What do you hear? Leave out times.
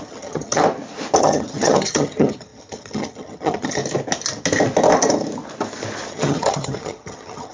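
A tape-wrapped parcel being torn open and its paper-towel packing pulled out: irregular tearing, crinkling and rustling with sharp clinks of metal tools on a wooden bench.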